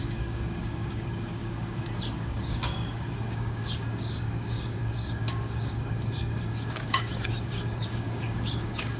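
Small birds chirping in short, falling notes, at times several a second, over a steady low hum. A few sharp clinks come from metal tongs on the grill grate and the glass bowl as grilled tomatillos are picked up.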